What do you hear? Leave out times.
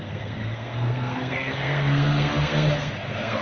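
A motor vehicle's engine passing close by.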